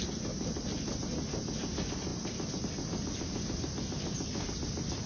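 A steady hiss with a low, rough rustle underneath and no distinct events.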